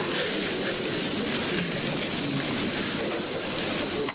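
Steady, loud hiss of an old tape recording, with faint, indistinct sounds beneath it.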